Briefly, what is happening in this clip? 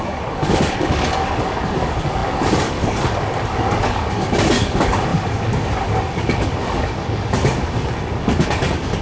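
Express passenger train running, its coach wheels clattering over the rail joints with a steady din and frequent sharp clacks.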